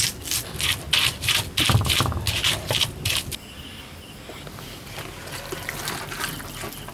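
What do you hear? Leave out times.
Garlic, chilli and onion being ground on a flat stone slab (silauta) with a hand-held grinding stone.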